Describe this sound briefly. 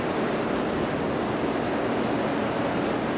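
Steady rushing of water mixed with the drone of ventilation machinery, carrying a low steady hum, inside a large glass greenhouse enclosure.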